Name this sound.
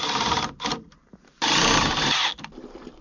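tool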